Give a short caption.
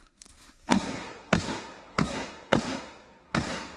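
A few handling clicks as the rifle is readied.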